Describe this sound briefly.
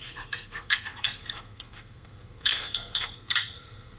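Steel bolts, nuts and washers clinking and rattling as they are handled and started by hand under an axle's spring insulator box.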